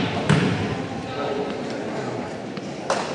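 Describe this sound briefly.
Basketball bouncing on a hardwood gym floor, mixed with scattered voices, all echoing in a large gym.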